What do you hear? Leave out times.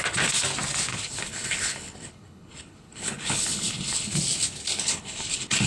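A sheet of A4 paper being handled and folded by hand on a tabletop, with rustling and crinkling as it is creased.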